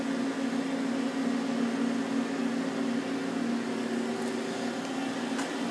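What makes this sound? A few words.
CNC lathe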